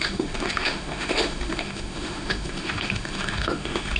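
A person chewing a mouthful of soft brioche bagel with cream cheese and bacon: faint, irregular wet mouth clicks and smacks.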